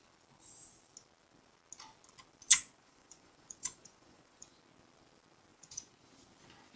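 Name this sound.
computer mouse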